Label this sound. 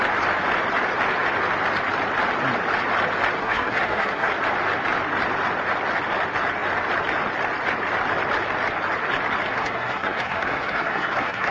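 applause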